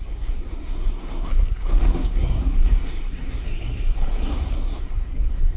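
Snowboard scraping and hissing as it carves down groomed snow, swelling with each turn, under heavy wind rumble on a GoPro microphone.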